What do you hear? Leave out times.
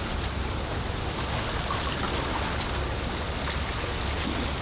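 Wind buffeting the microphone over open water: a steady low rumble under an even hiss.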